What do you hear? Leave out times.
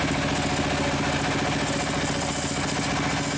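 Band sawmill running with a steady machine hum as its band blade cuts a teak log.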